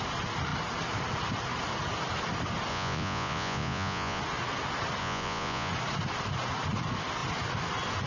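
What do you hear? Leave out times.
Camcorder microphone noise: a steady hiss with irregular low rumbling bumps, like wind or handling on the microphone.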